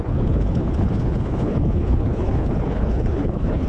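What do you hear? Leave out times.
Wind buffeting the microphone of a camera on a mountain bike at speed on a dirt trail, a steady loud rush mixed with the rattle and many small clicks of tyres and bike over the ground.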